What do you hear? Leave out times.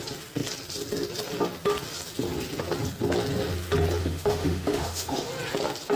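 Wooden spatula stirring and scraping chopped onion, green chillies and chana dal in a nonstick kadai, in many quick clicking strokes, over a quiet sizzle of ghee.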